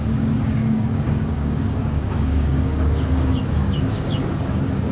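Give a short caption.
Passenger train running at speed, a steady low rumble of wheels on rails with a hum from the running gear, heard from the open doorway.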